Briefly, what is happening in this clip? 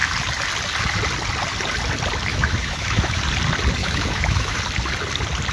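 Floodwater running along a flooded street: a steady rushing wash of water over an uneven low rumble.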